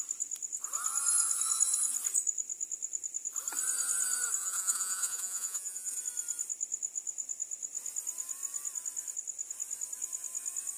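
Crickets chirping at night: a faint, steady, high, rapidly pulsing trill. Faint pitched calls that bend up and down come and go over it, mostly in the first half.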